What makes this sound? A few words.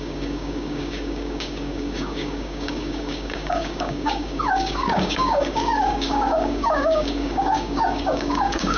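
puppy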